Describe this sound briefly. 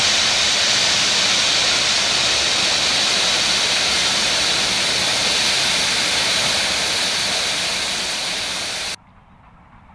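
Steam locomotive standing at a platform letting off steam.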